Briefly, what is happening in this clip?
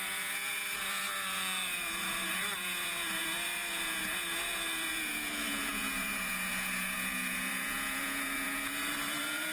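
Onboard sound of a Yamaha YZF-R6 (5EB) four-cylinder race engine under hard use, with wind rush. The engine pitch climbs through the gears with short breaks at each shift.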